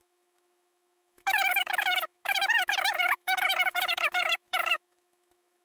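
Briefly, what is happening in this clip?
Sped-up clicks and small metallic taps of hands changing a scroll saw blade at the blade clamps.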